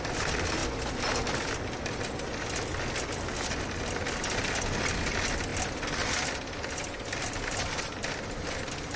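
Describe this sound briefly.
Steady road rumble of a car driving.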